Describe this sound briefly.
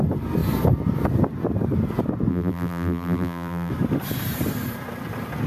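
Wheel loader's diesel engine running under load as the bucket is lifted and tipped into a dump truck.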